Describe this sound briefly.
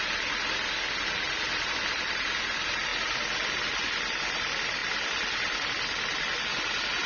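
Band sawmill running steadily while no cut is under way: an even, unchanging mechanical whir.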